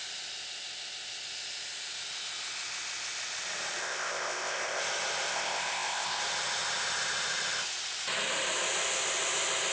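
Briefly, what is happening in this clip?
Knife grinder (belt grinder) motor spinning up and running steadily.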